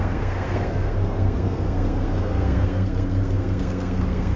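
Heavy truck's engine running steadily as it drives along the road: a low, even hum.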